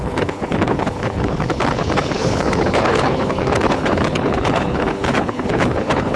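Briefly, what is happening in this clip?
Wind blowing hard on the microphone at the open window of a moving passenger train, over the steady rumble of the train running on the rails with irregular clicks and knocks.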